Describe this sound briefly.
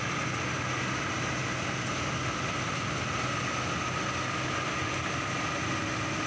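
New Holland 8060 combine harvester running steadily while it cuts and threshes rice: a constant engine and machinery hum with several steady tones in it.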